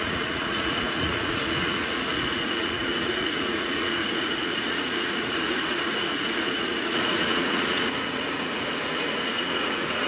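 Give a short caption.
Kintetsu Ikoma Cable funicular cars running on their cable-hauled track: a steady rumble and whir of the hauling cable and track rollers, with steady high-pitched tones over it.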